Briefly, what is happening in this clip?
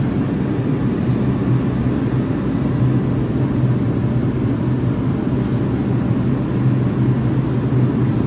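New York City subway train noise: a steady low hum over a rumble, unchanging throughout.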